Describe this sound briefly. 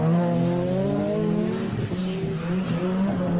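Drift car's engine revving up and down again and again through a series of slides, with tyres skidding and squealing.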